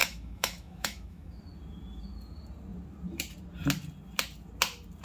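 Knife blade tapping the bottom of a stainless-steel bowl while chopping soft peeled bananas. There is a quick run of three sharp clicks, a pause of about two seconds, then more clicks at two or three a second.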